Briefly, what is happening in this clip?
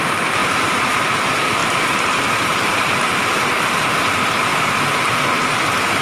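Heavy rain pouring down, a dense, even hiss with a steady faint hum running under it.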